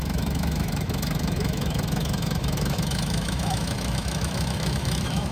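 An engine running steadily at idle, a low, even sound with no change in speed.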